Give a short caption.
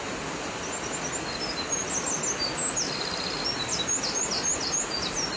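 Steady rush of a waterfall plunging into a pool.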